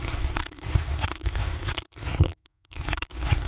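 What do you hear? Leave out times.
Scissors cutting through newspaper, with the paper rustling and crackling as it is cut into strips.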